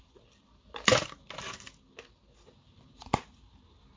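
Edible clay crunching loudly once while being chewed, about a second in, then a sharp click a little after three seconds.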